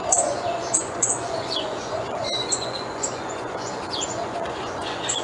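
Birds chirping: a run of short, high chirps that slide downward, one or two a second.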